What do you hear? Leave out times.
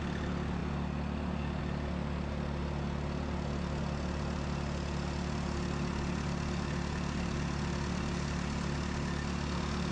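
Four-cylinder Hercules ZXB engine of a military Hobart generator running steadily.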